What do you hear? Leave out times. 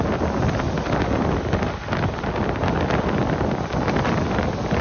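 Steady wind rushing over the microphone of a moving motorbike, mixed with its road and engine noise.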